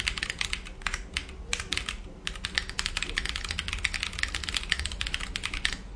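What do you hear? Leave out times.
Continuous typing on a Thera 75 mechanical keyboard built plateless, with Rebult Harimau switches, PBT keycaps, and PCB and case foam: a dense, steady run of keystrokes with a few brief pauses.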